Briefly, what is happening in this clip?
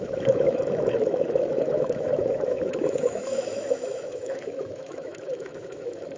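Scuba diver breathing through a regulator underwater.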